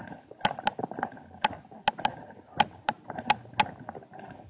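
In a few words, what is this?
crowd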